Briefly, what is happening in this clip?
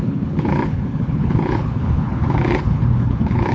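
Small motorcycles and scooters idling together at a junction over a steady city traffic rumble.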